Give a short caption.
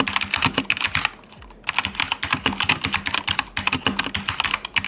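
Fast, continuous typing on a Keychron K2 V2 mechanical keyboard fitted with tactile Gateron Brown switches: a steady clatter of keystrokes, stopping for a moment a few times.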